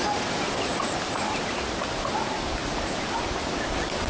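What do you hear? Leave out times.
Rooster giving a few short, soft clucks over a steady outdoor hiss.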